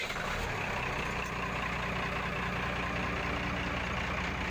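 Tata 4018 truck's diesel engine starting up, set off by bridging the starter motor's terminals, then running steadily. The sound comes in suddenly just after the start and holds at an even level.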